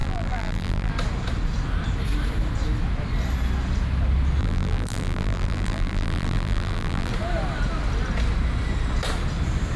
東山街, East Dist., Hsinchu City - playing chess
A lot of people playing chess, in the park, traffic sound, Binaural recordings, Sony PCM D100+ Soundman OKM II